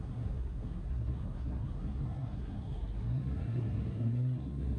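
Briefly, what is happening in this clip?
Cars rolling slowly past in street traffic.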